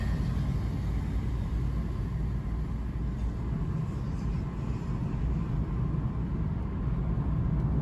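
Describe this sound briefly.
Steady road noise of a car driving at speed on a highway, heard from inside the car: a constant low rumble of engine, tyres and wind.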